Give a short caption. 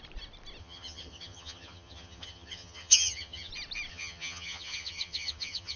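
Black-bellied whistling ducks calling.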